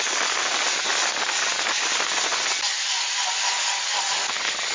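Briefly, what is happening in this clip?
Angle grinder running with an abrasive disc pressed against concrete, grinding the countertop surface in a steady hissing rasp. The sound shifts a couple of times, and in the later part a steady motor hum comes through under the grinding.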